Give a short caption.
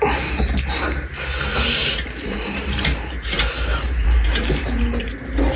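Close-up eating sounds: fingers mixing rice and curry on metal plates, with chewing and lip smacks as food is put in the mouth.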